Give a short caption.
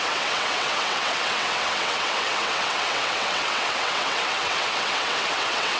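Steady rush of the fast-flowing River Kent, an even hiss of moving water that holds level without breaks.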